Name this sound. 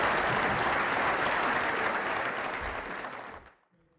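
applause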